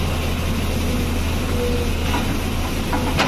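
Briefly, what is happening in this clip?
Tata Hitachi tracked excavator's diesel engine running steadily as it works, with a few knocks of rock on the steel bucket as it digs into a stone pile.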